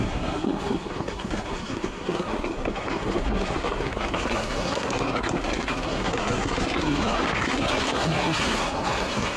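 Old Norco dirt jumper bicycle ridden over a trampled-snow path: its knobby tyres crunching through packed snow and the bike rattling over the bumps, a steady run of small clicks and knocks.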